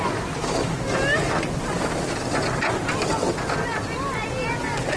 Bonneval-sur-Arc, France - Bonneval in the winter
Bonneval sur Arc in the Winter, snow field at 6pm, children playing and sledging
by F Fayard - PostProdChahut
Sound Device 633, MS Neuman KM 140-KM120